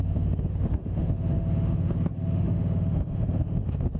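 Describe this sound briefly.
Touring motorcycle's V-twin engine running at road speed.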